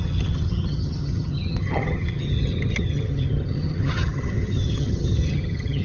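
Outdoor pond ambience: a steady low rumble under a few short bird chirps around the middle, with a couple of sharp ticks.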